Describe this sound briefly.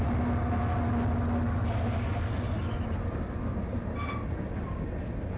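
Diesel freight locomotive's air horn sounding the level-crossing pattern as it approaches.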